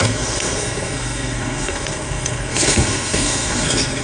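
Low steady hum of a desktop PC running as it boots, just switched on. A single sharp click comes just after the start, and a short rustling swell comes near three seconds in.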